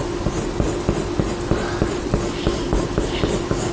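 Pencil drawing on paper: faint scratching strokes with light ticks, a few each second, over a faint steady hum.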